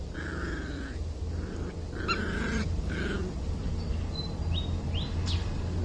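Puppies play-fighting, yelping and whining: a few short high cries in the first half and two quick rising squeaks later, over the rustle of dry leaves and a steady low rumble.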